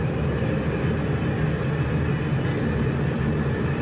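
Steady, loud, low engine drone that holds even throughout.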